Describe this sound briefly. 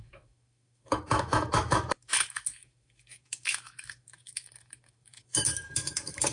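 Metal chopsticks beating raw eggs in a ceramic bowl, clicking quickly against the sides in three bursts.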